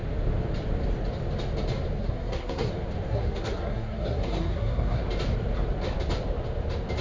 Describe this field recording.
in the Fried noodle shop, Traffic sound